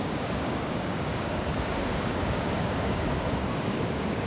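Steady rushing noise of sea surf, mixed with wind on the microphone.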